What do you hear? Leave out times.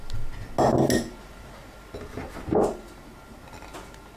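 Ceramic crockery knocking and clinking on a wooden table. A small stoneware ramekin is set down with two clunks, a cluster of clattering follows, and a plate is picked up with one more knock.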